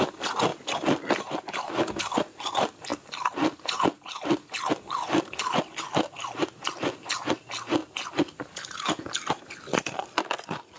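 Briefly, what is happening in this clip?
A person biting and chewing thin, crisp brown snack sheets.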